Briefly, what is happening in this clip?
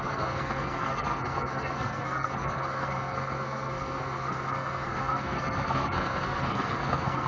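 Sea-Doo jet boat's engine running steadily under way, a constant low drone mixed with the rush of water past the hull.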